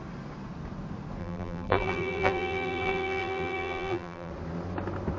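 Car horn sounded in one long steady blast of about two seconds over the running noise of a moving car: a warning at a driver who has entered the roundabout without stopping.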